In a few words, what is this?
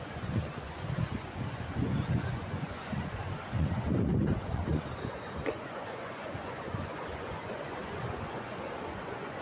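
wind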